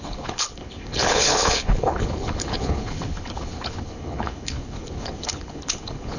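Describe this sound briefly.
Close-up eating sounds of udon noodles: wet chewing and small mouth and chopstick clicks.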